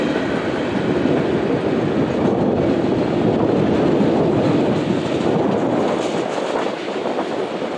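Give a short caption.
Freight cars of a passing train rolling over the crossing.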